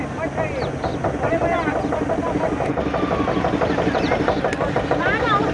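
A motorboat's engine running steadily under way on a river, with people's voices talking over it.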